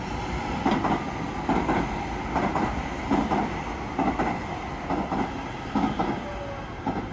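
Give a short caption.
LA Metro P3010 light rail train pulling into a station.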